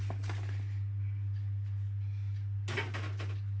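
Cut raw potato pieces tipped from a plastic colander into a metal baking tray, clattering onto the metal with a brief clatter just after the start and a denser spill about three seconds in. A steady low hum runs underneath throughout.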